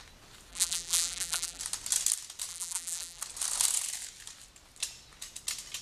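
Folded tent poles being handled and unfolded, pole sections clicking and clattering together amid crisp rustling, starting about half a second in.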